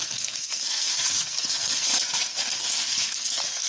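Aluminium foil crinkling and crackling as hands unwrap it from a freshly baked cake, a dense run of small crackles.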